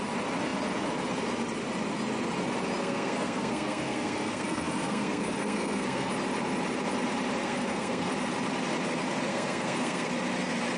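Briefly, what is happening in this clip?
A truck's diesel engine running steadily, with road and cab noise, heard from inside the cab as the truck pulls away and drives slowly along a wet road.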